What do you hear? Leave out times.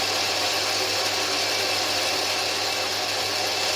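Metal lathe running, its spindle and chuck spinning at steady speed with a constant low motor hum under a broad whir.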